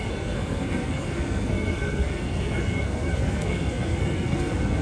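Busy city street ambience: a steady low rumble of traffic, growing slightly louder toward the end, with two faint, steady high tones running through it.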